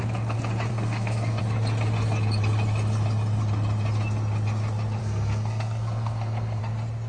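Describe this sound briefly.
Heavy diesel earthmoving machinery running steadily under load: a deep, constant engine drone with broad mechanical clatter and grinding over it.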